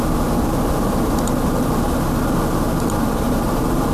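Steady low hum and hiss of background noise picked up by the microphone, with two faint mouse clicks about a second and a half and three seconds in.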